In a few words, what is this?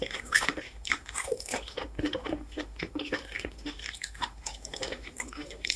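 chewing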